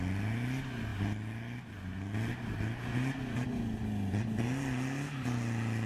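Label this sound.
diesel ute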